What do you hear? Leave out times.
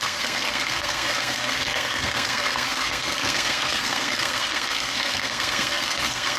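Mustard green stems sizzling steadily in hot oil in a wok as they are stir-fried and turned with tongs, with scattered light clicks and scrapes of the tongs against the pan.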